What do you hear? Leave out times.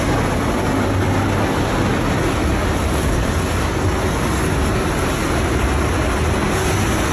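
City buses and traffic passing close by: a double-decker bus pulls away with its engine running, and the steady rumble of traffic and tyres follows.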